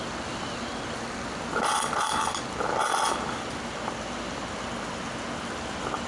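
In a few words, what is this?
steam boiler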